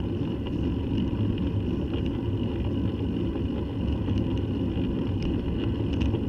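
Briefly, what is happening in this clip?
Steady low rumble of wind and road noise on a bicycle-mounted camera riding up a tarmac lane, with faint scattered ticks.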